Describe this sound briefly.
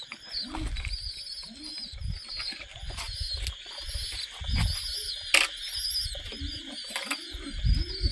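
Domestic pigeons at their grain.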